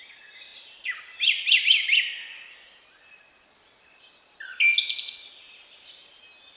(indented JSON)
{
  "title": "Lithuania, at Alausas lake",
  "date": "2011-05-29 18:10:00",
  "description": "last days of spring...summer is here",
  "latitude": "55.60",
  "longitude": "25.71",
  "altitude": "145",
  "timezone": "Europe/Vilnius"
}